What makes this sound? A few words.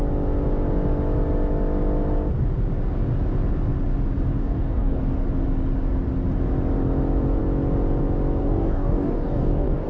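car engine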